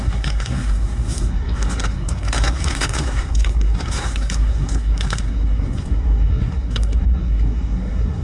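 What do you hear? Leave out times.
Crinkling of a foil-lined chip bag of hot fries being handled and shaken, with crunching from the fries being chewed, in irregular sharp crackles over a low steady rumble.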